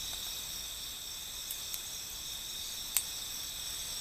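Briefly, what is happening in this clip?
Night-time chorus of crickets and other insects: a steady high trilling at several pitches at once, with a few faint clicks.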